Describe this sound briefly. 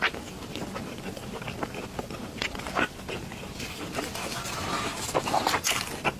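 Close-miked wet chewing and mouth clicks from a person eating fried dough stick, with scattered short smacks.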